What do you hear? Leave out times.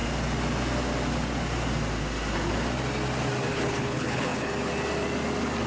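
Tractor engine running steadily, a low drone under a wide noisy hum.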